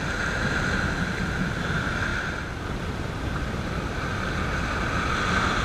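Small waves breaking and washing up a pebble beach, faint, swelling twice and falling back in between.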